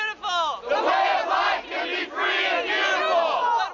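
A crowd shouting a line of speech back in unison, people's-mic style, after a single voice has called it out. The lone caller is heard for about the first second, then many voices shout the line together, slightly out of step.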